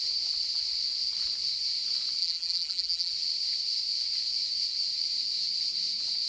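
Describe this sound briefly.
Cicada chorus: a steady, high-pitched buzz that runs on without a break.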